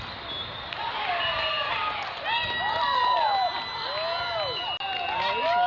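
Teenage girls' volleyball players and spectators shouting and cheering as the rally ends on the match-winning point of the third set, many high shouts rising and falling over each other. A steady referee's whistle sounds from about two and a half seconds in.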